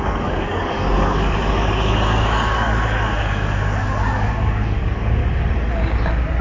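Heavy vehicle's engine running close by in street traffic, a steady low hum with road noise that grows louder about a second in and eases near the end.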